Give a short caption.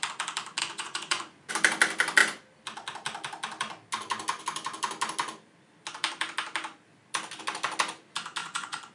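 Typing on a Thermaltake X1 RGB mechanical keyboard with Cherry MX Speed Silver switches: fast runs of key clacks broken by short pauses.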